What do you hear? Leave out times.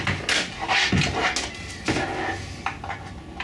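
Two-part 3D-printed ABS mould being handled and its alignment pins worked out: irregular plastic clicks, taps and short scrapes, with a few sharper knocks scattered through.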